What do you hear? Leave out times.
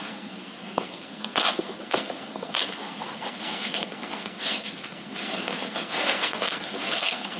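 Scattered light clicks and soft rustles of hands crocheting with a steel hook and thread, the paper pattern crinkling as the hands move over it, over a low steady hum.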